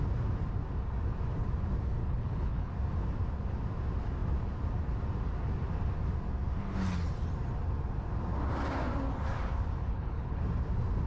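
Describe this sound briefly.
DAF XF truck driving along a road: a steady low rumble of engine and road noise, with several other vehicles going past, each a brief whoosh.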